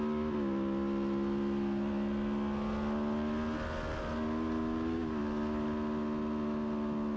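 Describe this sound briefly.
Kawasaki Ninja 400 parallel-twin engine at racing speed, rising in pitch through each gear with a sharp drop at every upshift.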